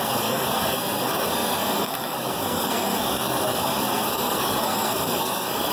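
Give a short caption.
Shallow rocky creek running over stones, a steady rushing water sound.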